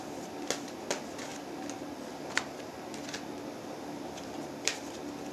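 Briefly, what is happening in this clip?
Tarot cards being shuffled and handled, with a few irregular sharp snaps and taps of the card edges, over a steady background hum.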